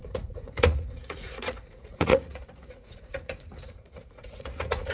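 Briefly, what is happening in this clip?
Irregular plastic clicks, knocks and rustling as hands work behind a car's dashboard, reaching in to unplug the wiring connectors on the climate control.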